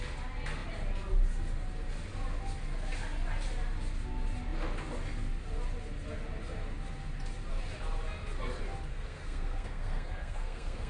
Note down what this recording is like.
in the McDonald's fast food restaurant, Binaural recordings, Zoom H4n+ Soundman OKM II ( SoundMap20140117- 6)